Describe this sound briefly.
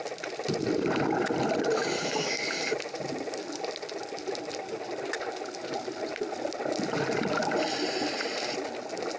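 Scuba diver breathing through a regulator underwater.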